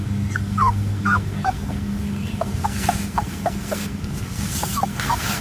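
Three-week-old Labrador retriever puppies whimpering: a run of short, high squeaks that slide downward in pitch, about three a second.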